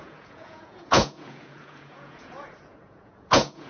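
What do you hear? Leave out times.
Rifle shots at a range: the Madsen M47 bolt-action .30-06 rifle firing, mixed with shots from other guns.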